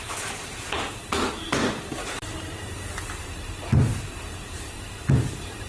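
Knocks and thuds on a floured bakery work table while a large sheet of puff pastry dough is handled and rolled: three quick, sharp knocks a little over half a second in, then three heavy, deep thuds in the second half.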